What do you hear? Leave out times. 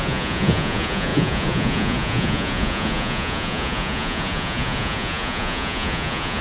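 Steady rain falling hard, a constant even hiss.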